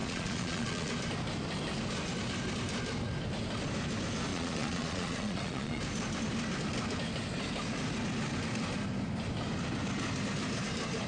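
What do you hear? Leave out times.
A loaded double-stack intermodal train's container well cars rolling past, a steady noise of steel wheels running on rail.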